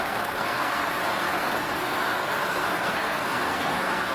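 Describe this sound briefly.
Sound installation of amplified rotating objects sounding a loud, dense noise with no clear pitch.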